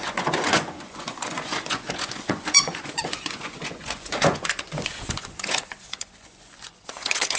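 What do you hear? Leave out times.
Labradoodle puppy chewing and tearing at a paper packet: irregular crackling and rustling.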